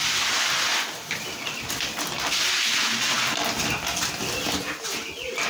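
Sawdust shaken out of a sack onto a plastic tarp floor, rustling and hissing in bursts a couple of seconds apart, with bird calls behind it.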